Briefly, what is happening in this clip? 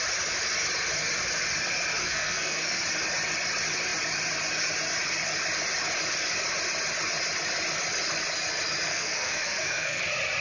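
Electric food processor motor grinding rice into flour, running steadily.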